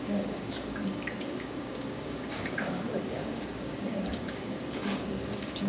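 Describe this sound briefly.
Zucchini fritters frying in shallow oil in a frying pan: a faint, steady sizzle with irregular small crackles and spits, and now and then the light scrape or tap of a metal spatula as the fritters are turned.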